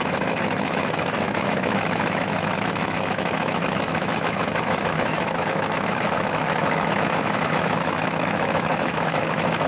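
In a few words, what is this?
dragster engine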